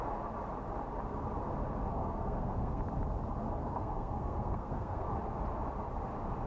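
Car driving, its engine and tyre noise heard from inside the cabin as a steady low rumble.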